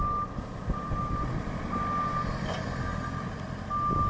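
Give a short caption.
JCB telehandler's diesel engine working at a log pile, with a few sharp knocks.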